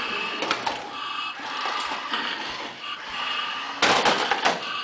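Remote-control Spike the Dinosaur toy walking: its gear motor whirs steadily with a few sharp clicks, and a louder, harsher sound comes for under a second about four seconds in.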